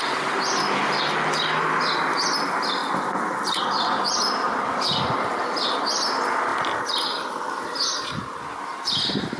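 A small bird calling a quick series of short, high chirps, about two a second, over a steady rushing background. Footsteps come in near the end.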